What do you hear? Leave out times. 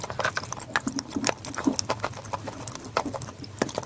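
Close-miked crunching and chewing of wet chalk soaked in clay paste: a dense, irregular run of crisp cracks and clicks as the chunks are bitten and chewed.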